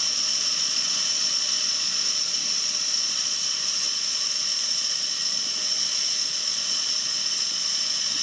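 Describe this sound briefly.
Panavia Tornado's jet turbines running at idle.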